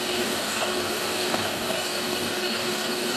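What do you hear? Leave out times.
Electric hand mixer on its stand base running steadily, its twin beaters creaming butter and sugar into batter.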